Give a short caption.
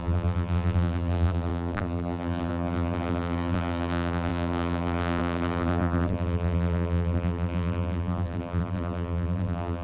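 Propeller airplane piston engines running steadily.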